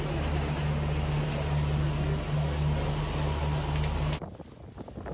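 A catamaran's engine running with a steady low drone as the boat motors along, over a wash of water and wind. About four seconds in, it cuts off suddenly to quieter, gusty wind buffeting the microphone.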